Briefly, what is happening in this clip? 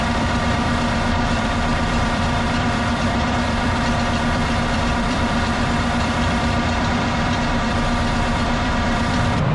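Diesel engine of heavy farm machinery running at a steady, constant speed, a continuous hum with a steady whine over it.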